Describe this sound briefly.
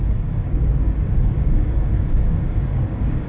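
Car driving on the road: a steady low rumble of tyres and engine that swells a little now and then.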